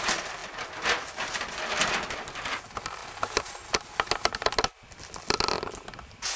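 Blanket rustling, with quick light clicks and rattles from a toy doll's pram being pulled about; a run of rapid clicks comes about halfway through.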